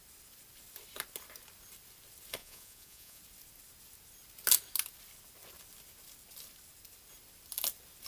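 A few sharp, isolated clicks over a faint background, the loudest a quick double click about four seconds in.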